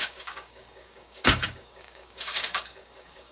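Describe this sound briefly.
Metal tongs lifting baked chicken wings off a foil-lined baking sheet and dropping them into a plastic bowl: a handful of short, faint rustles, scrapes and soft knocks.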